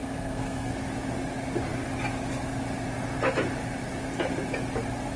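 A few faint, light metallic clicks from pliers bending the switch spoon of a pinball pop bumper, over a steady low hum; the loudest is a quick double click about three and a half seconds in.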